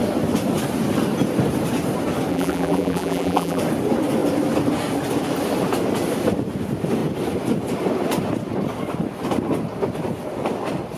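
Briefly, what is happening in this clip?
Passenger train running at speed, heard at an open coach window: wheels clattering over the rails and the coach rattling.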